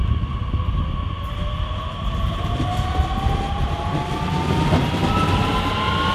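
DB class 442 Talent 2 electric multiple unit approaching on the rails: a low rumble of wheels with the electric traction drive's whine climbing slowly in pitch as the train gathers speed. A brief high hiss comes near the end as it nears.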